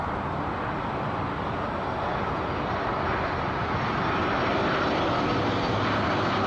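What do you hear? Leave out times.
Airbus A330 airliner on final approach.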